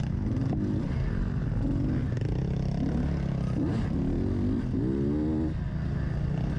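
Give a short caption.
Dirt bike engine ridden hard off-road.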